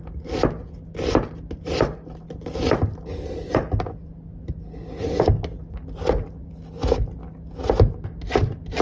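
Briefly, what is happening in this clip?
Chef's knife dicing onion on a cutting board.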